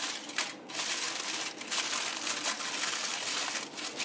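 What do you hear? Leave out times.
A sheet of kitchen wrap crinkling and rustling as it is handled and pressed over a dish of potatoes to cover them and keep them warm.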